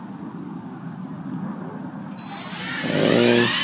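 Small 12 V electric actuator motor of an automatic chicken coop door opener starting about two seconds in and running with a faint rising whine as it swings the door open. A short low hum comes over it near the end.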